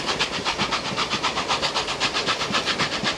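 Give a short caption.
Steam locomotive 3801, a streamlined 4-6-2 Pacific, working a passenger train past: fast, steady exhaust beats over hissing steam, with the carriages clattering along the rails.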